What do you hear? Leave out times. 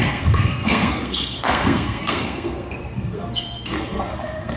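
Badminton rally: rackets striking the shuttlecock in sharp cracks at irregular intervals.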